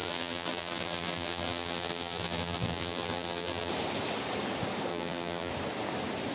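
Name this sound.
stream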